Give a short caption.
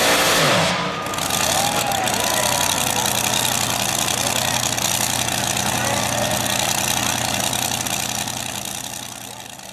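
Supercharged two-wheel-drive pulling truck's engine revving up and running at full throttle as it pulls the weight-transfer sled.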